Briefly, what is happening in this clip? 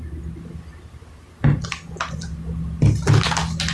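Handling noises.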